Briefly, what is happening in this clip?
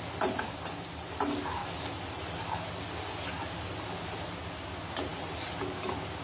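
Metal spoon clinking and scraping against the sides and bottom of a metal saucepan while stirring semolina cooking in milk, in irregular taps over a steady high hiss.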